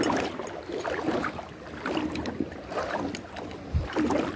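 Shallow creek water sloshing and splashing around a person's legs as they wade through it, with small irregular swishes and the knock of footsteps on the stony bed.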